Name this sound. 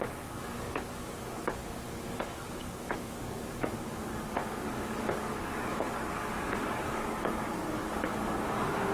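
ticking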